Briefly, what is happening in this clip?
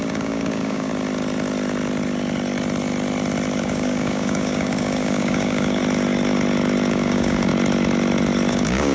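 PM650 (McCulloch Pro Mac 650) two-stroke chainsaw with an ungoverned carburettor idling steadily.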